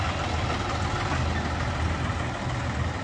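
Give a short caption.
Engine of a steam-outline miniature railway locomotive running with a steady low hum as it moves slowly away onto a turntable, gradually getting quieter.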